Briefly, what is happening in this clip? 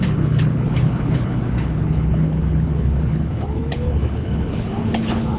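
Metal spoon clinking sharply against a steel mug as eggs are cracked and beaten for martabak telur filling.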